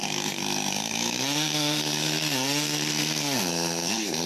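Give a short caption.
Two-stroke chainsaw cutting through a thick tree trunk with its bar buried in the wood.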